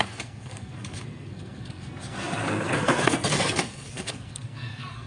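Wooden knocks as an old wooden crate is handled, then a loud scraping rush lasting about a second and a half as the crate is dragged along the ground, over a steady low hum.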